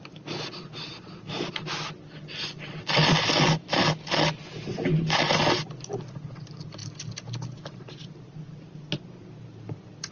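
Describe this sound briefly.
Foil-and-paper lid of an instant cup ramen being peeled back and handled, in short scattered bursts of tearing and crinkling.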